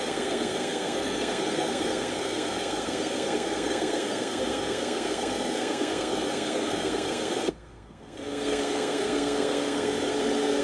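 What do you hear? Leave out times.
Homemade RDA5807M FM radio receiver playing steady, loud static hiss.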